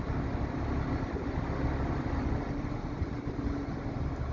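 Truck's International DT466E diesel engine running steadily while the Cleasby conveyor's belt runs, a steady low rumble with a droning hum that drops away near the end.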